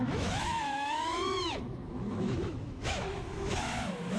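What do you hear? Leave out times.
Brushless motors and propellers of a 220mm FPV racing quadcopter with DYS Fire 2600kv motors whining in flight. The pitch rises and falls with the throttle.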